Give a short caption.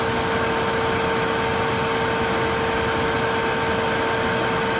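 Hoover WindTunnel 3 High Performance upright vacuum cleaner running steadily at full speed: a loud, even motor whine over a rushing airflow, holding the same pitch.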